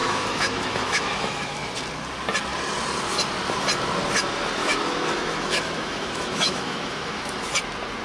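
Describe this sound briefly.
Kitchen knife chopping cooked pig liver and lung on a wooden cutting board.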